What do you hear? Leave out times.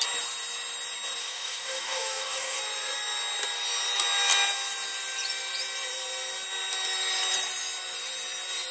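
Power saws cutting wood in short clips. A DeWalt miter saw makes several brief cuts that each start and stop abruptly.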